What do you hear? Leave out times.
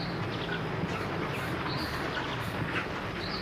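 Outdoor ambience: insects chirping steadily, with scattered crackling clicks.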